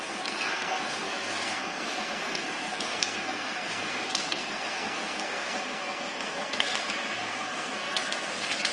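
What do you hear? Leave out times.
Steady running noise of compressed-air and paint-booth equipment during spray painting.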